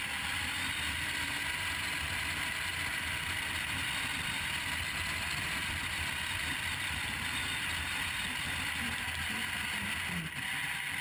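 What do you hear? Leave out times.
Electric motor and gear drivetrain of a Vaterra Twin Hammers RC truck whining, rising and falling in pitch as it speeds up and slows, over the crunch of its tyres on gravel. The sound is heard from on board the truck.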